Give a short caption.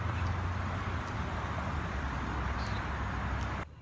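An SUV rolling slowly up close by.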